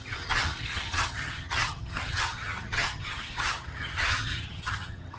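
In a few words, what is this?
footsteps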